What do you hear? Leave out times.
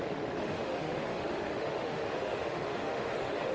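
Mixed freight train of tank cars and covered hoppers rolling steadily past: a loud, even noise of steel wheels on rail.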